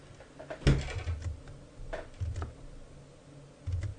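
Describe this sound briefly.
Computer keyboard keystrokes: several separate taps spread out, some with a soft low thump.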